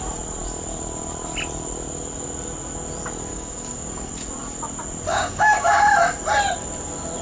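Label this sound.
rooster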